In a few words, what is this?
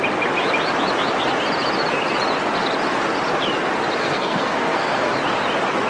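stream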